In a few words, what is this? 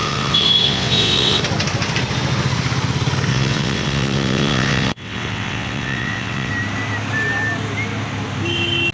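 road traffic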